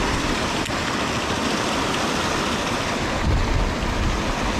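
Steady rushing, splashing water from a pond's paddlewheel aerator churning the surface, with one sharp click about a second in and a low rumble near the end.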